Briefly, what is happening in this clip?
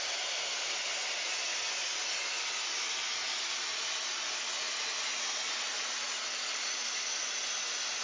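Metal lathe running steadily, turning a sheet-metal Lily vortex impeller held in its chuck: an even, unbroken whirring noise over a constant low hum.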